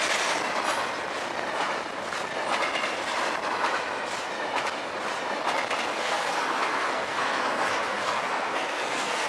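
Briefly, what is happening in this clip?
Double-stack intermodal freight train's well cars rolling past close by: a steady rolling rumble of steel wheels on rail, with frequent irregular clicks and clacks as the wheels cross rail joints.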